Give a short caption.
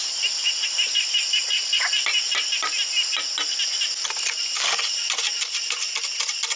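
Steady high-pitched insect chorus, with irregular bursts of rapid clicking and scraping from hand work breaking in several times.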